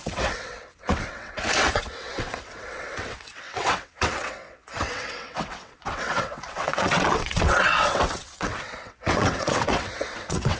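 Footsteps and scuffs on gravel and crumbly sandstone as a hiker makes his way down a narrow slot canyon: uneven steps and scrapes, with a louder scramble past the middle.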